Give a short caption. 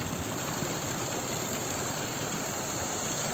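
Steady rush of running water from a stream and a small spout pouring into a thermal pool.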